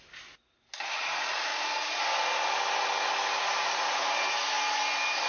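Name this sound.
power tool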